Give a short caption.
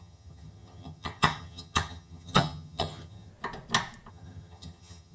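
Irregular small metallic clicks and scrapes as a brake hose retaining clip is worked loose by hand at the soft-to-hard brake line joint above a front brake disc.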